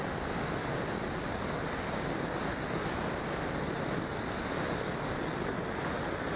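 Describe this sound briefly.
Rushing air over a Multiplex Easystar 2 RC plane's onboard camera, with the thin whine of its electric motor slowly rising and dipping in pitch during a low landing approach.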